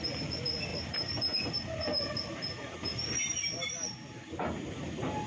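Steam locomotive moving slowly, its wheels giving a high, broken squeal against the rails over a low running rumble, with a few sharp knocks.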